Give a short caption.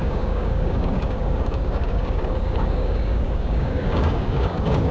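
Engine of an old vibratory roller running as it drives over loose dirt fill.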